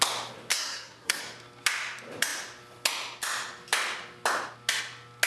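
One person clapping slowly, about eleven claps roughly half a second apart.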